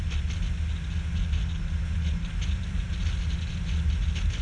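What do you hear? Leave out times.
Boat's outboard motor running steadily under way, a low drone, with a steady hiss of wind and water over it.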